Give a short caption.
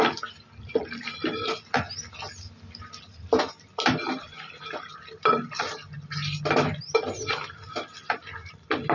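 Kitchen clatter: metal dishes and utensils knocking and clinking irregularly, with water splashing and running.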